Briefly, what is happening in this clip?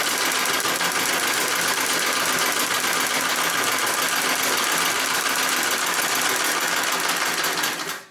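Singer 66 Red Eye treadle sewing machine running steadily, free-motion quilting through the quilt layers with a fast, even needle rhythm.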